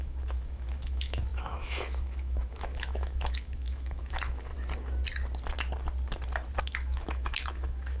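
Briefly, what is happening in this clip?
Close-miked chewing and biting of tandoori chicken, with a constant run of short mouth and lip clicks and smacks. A steady low hum runs underneath.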